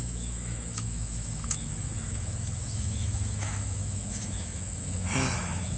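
A steady high-pitched insect drone over a low wind rumble. A single light click comes near the two-second mark, and a short rustling burst about five seconds in, as a freshly caught bass is handled.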